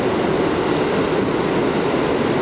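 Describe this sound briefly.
R62A subway car running steadily through the tunnel, heard from inside the car: an even rumble of wheels and car body, with a thin high whine above it.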